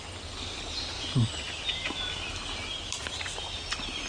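Woodland birds chirping over a steady low outdoor rumble. About one and a half seconds in comes a short, low sound that falls in pitch, and around three seconds a couple of sharp clicks of a spoon against a wooden bowl.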